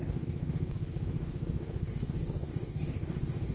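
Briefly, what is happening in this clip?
A small boat engine running steadily at an even speed.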